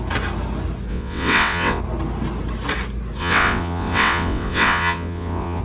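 Kitchen knife chopping broccoli on a plastic cutting board: a few sharp, separate knocks of the blade on the board, one about a second in and three more close together in the last two seconds.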